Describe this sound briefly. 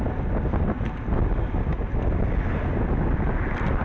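Heavy wind buffeting on the microphone of a camera mounted on a moving road bicycle, a steady low rumble.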